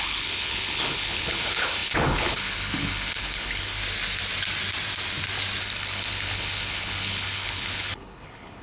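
Chopped red onion sizzling in olive oil in a nonstick frying pan, with scattered pops and crackles as it is stirred with a silicone spatula, and one louder knock about one and a half seconds in. The sizzle cuts off suddenly about seven and a half seconds in.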